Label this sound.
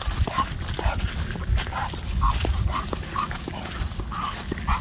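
dog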